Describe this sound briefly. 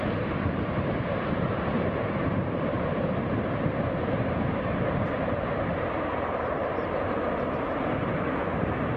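A Boeing 747 freighter's four jet engines make a loud, steady rushing noise as the aircraft moves along the runway.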